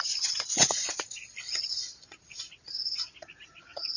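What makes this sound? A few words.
chirping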